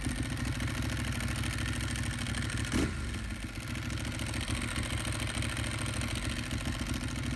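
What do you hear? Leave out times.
Ducati 1198's L-twin engine idling through a Termignoni exhaust with a steady, loud, lumpy pulse.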